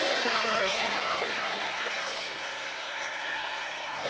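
Basketball arena crowd cheering and shouting after a made and-one basket, the noise dying down over a few seconds.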